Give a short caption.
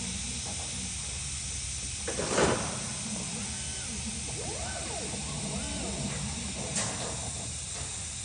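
ST Robotics R12 robot arms' stepper motors whining faintly, rising and falling in pitch as the arms move, over a steady loud hiss, with a few sharp clicks.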